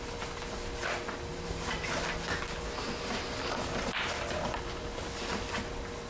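Five-week-old pointer puppies playing: scuffling and scattered light taps and knocks from paws and bodies on the mat and paper-covered floor, with one sharper knock about four seconds in. A faint steady hum runs underneath.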